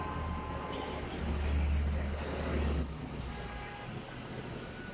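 Loud outdoor noise with a heavy low rumble that drops away about two and a half seconds in, over a steady hiss.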